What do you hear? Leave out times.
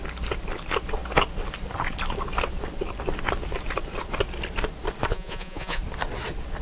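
Close-miked chewing and mouth smacking while eating braised kimchi with pork.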